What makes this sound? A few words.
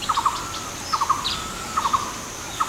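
bird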